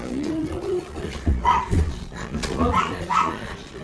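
A dog whining, a faint rising whine in the first second, then a few short yips, with a couple of low thuds about halfway through.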